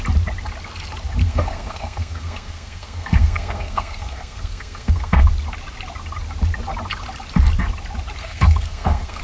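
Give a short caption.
Kayak paddling on calm water: paddle blades dip and splash at an uneven pace.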